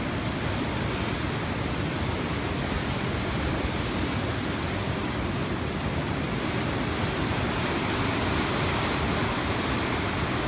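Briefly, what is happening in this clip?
The New River in flood, its muddy high water rushing through churning rapids and standing waves in a steady, unbroken rush of noise.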